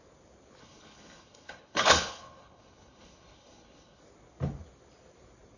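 Clunks from working a metal multi-bar soap cutter through a loaf of cold-process soap: a loud clunk with a short metallic ring about one and a half seconds in, and a duller, lower thump about four seconds in.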